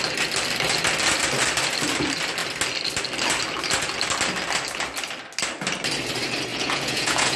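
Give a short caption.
Many small marbles clattering down a wooden marble-run track and dropping into plastic toy dump-truck beds: a dense, continuous rattle of clicks.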